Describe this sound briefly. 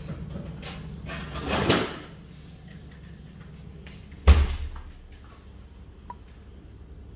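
Handling and rustling noises.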